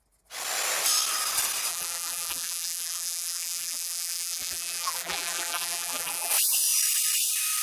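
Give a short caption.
Multi-material mitre saw cutting steel square tube. A few light clicks of the tube being handled.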